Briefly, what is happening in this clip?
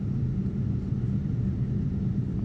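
Steady cabin noise inside a jet airliner on descent: an even, low rumble of the engines and airflow.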